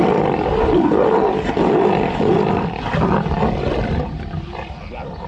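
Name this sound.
roar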